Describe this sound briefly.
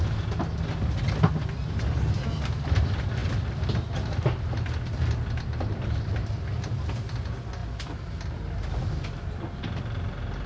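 Moving double-decker bus heard from its upper deck.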